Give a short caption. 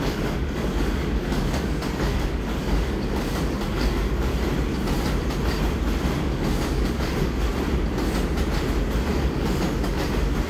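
A New York City subway train stands humming with a pulsing low drone.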